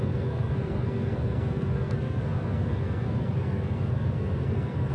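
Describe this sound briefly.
Steady road noise of a car cruising at highway speed, heard from inside the car: a low, even rumble of tyres and engine.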